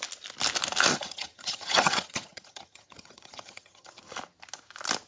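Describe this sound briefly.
Foil wrapper of a Donruss Optic basketball card pack crinkling and tearing as it is ripped open by hand, in irregular bursts of crackle.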